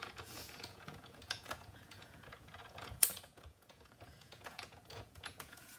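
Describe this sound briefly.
Irregular clicks and taps of plastic cutting plates and a metal die being handled and set down on a Big Shot die-cutting machine.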